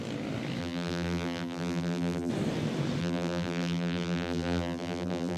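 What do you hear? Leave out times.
Supermoto racing motorcycles running through a corner, their engines making a continuous drone that wavers slightly in pitch.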